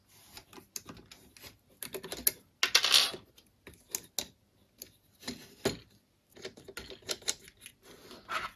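Small metal and wooden clicks and knocks from a plywood beadweaving loom being put together by hand: a threaded steel rod, nuts and wooden side panels tapping against each other. There is a short clatter about three seconds in and a single knock a couple of seconds later.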